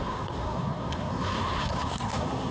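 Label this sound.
handling noise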